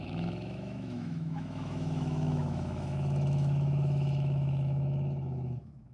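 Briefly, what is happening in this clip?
Engine of an orange 1976 Chevrolet C10 squarebody pickup revving and pulling as the truck drives.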